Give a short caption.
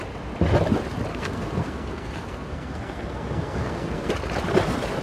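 Sea surf.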